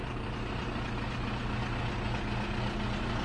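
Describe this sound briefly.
Large house truck's engine running steadily as the truck rolls slowly past at close range.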